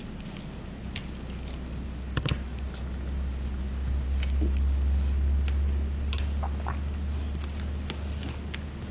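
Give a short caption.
Three-week-old Russian Blue kittens scrabbling as they climb, their claws catching and scratching on woven fabric and carpet in irregular small clicks and scrapes.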